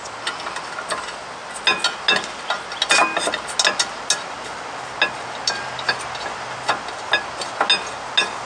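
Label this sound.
brake hardware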